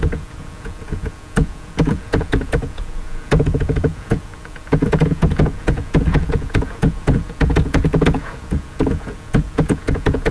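Typing on a computer keyboard: a fast, uneven run of loud key clicks and knocks.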